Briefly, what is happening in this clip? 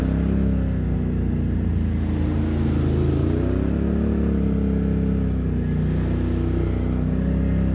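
Can-Am ATV engine running under load on a muddy dirt trail.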